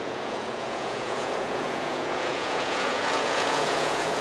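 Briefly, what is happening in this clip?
A pack of Econo Bomber dirt-track race cars running at racing speed under green. The engines swell and ease as the field comes around the track past the stands.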